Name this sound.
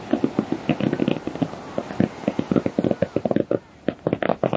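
fireworks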